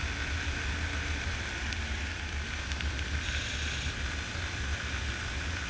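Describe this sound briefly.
Yamaha Fazer 250's single-cylinder four-stroke engine running steadily at road speed, with a heavy, even rumble of wind on the microphone.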